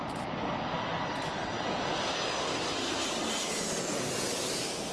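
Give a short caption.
Airbus A330 Voyager airliner on final approach with landing gear down, its Rolls-Royce Trent 700 turbofans growing steadily louder as it nears and passes overhead.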